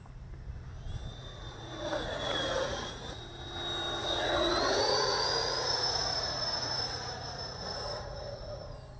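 Electric ducted fan of a 70 mm, eleven-blade RC L-39 jet flying past: a high whine over a rushing sound that swells to its loudest about four and a half to six and a half seconds in and fades near the end. The whine steps up in pitch about four seconds in and drops back about eight and a half seconds in.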